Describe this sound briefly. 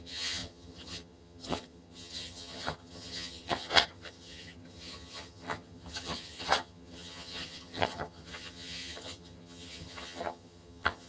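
Paper brochures rustling and sliding as they are leafed through by hand, with scattered short flicks and soft taps of paper on paper.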